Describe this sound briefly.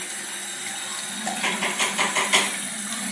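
Bathroom sink tap running steadily, filling a latex balloon stretched over the spout with water.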